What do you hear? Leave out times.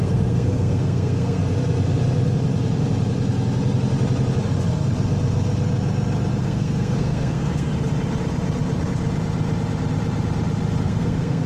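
Mercedes-Benz Citaro Facelift city bus heard from inside the passenger cabin while driving: a steady engine drone over road and tyre noise.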